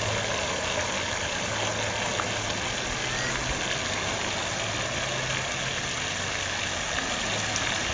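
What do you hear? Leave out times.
Fountain jets spraying and falling back into the water: a steady hiss, with a low hum underneath that comes and goes.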